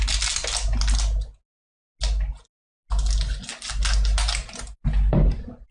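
Foil wrapper of a Pokémon booster pack crinkling and crackling as it is pulled and torn open by hand, in several bursts broken by short silent gaps. The pack is stuck and resists opening.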